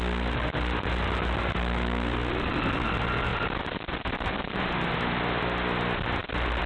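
FPV quadcopter's onboard audio, heard through the analog video link: a steady pitched hum with hiss from the motors and airflow. About three seconds in it turns rough and uneven with a few brief dropouts as the quad climbs and dives, then settles back to the steady hum near the end.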